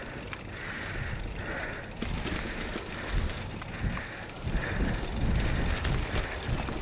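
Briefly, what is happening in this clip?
Scott Spark full-suspension mountain bike rolling down a rocky dirt trail: steady tyre rumble on dirt and stones with frequent short rattles and knocks from the bike.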